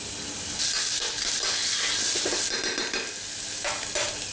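Diced onions sweating in oil in a steel saucepan: a steady soft sizzle, with several sharp clicks and knocks, the loudest a quick cluster about three seconds in.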